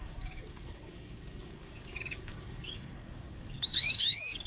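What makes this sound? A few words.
canary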